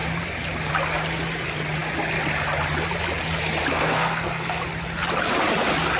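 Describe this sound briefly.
Small river waves lapping and washing at the shoreline, with a faint steady low hum underneath.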